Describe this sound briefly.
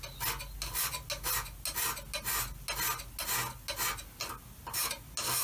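Hand scraper working along the bed way of a Holbrook lathe.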